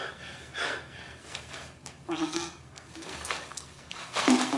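A man straining on the toilet: a run of short breathy bursts, then two brief low-pitched sounds, one about two and a half seconds in and one near the end.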